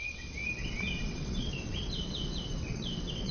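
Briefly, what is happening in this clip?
Woodland ambience.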